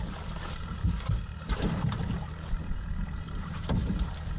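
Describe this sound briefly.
Irregular knocks and thuds from handling and moving about on a fishing boat's deck, over a steady low engine hum.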